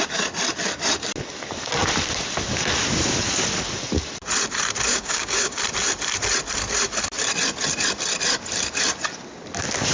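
Bow saw cutting through a fallen, snow-covered tree branch in quick back-and-forth strokes, with a steadier stretch without separate strokes about one and a half seconds in and a short pause near the end.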